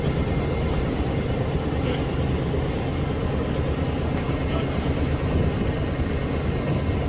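Steady low rumble of a small wooden tour boat under way, even in level throughout with no breaks.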